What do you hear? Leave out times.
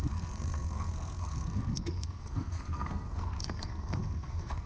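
Mountain bike rolling over a rocky dirt trail: a steady low rumble of tyre and wind noise, with frequent short clicks and rattles from gravel and the bike's parts.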